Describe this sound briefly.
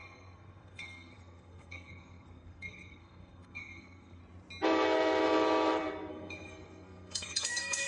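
Commuter train horn sounding for a grade crossing as an Altamont Commuter Express cab car approaches.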